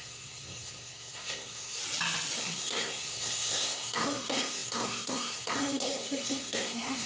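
Metal slotted spatula stirring and scraping grated carrot and apple halwa in a stainless steel pan as it fries, with a sizzle underneath. The sound starts as a quieter sizzle, then from about one and a half seconds in come quick repeated scrapes of metal on the pan, a few a second.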